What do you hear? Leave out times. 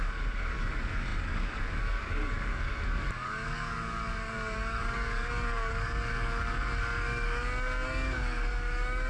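Snowmobile engine running as the sled travels along a trail, with a strong low rumble throughout.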